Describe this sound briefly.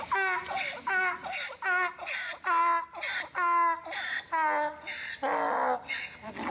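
A donkey braying: a long run of quick, rasping hee-haw notes that slow and fall in pitch.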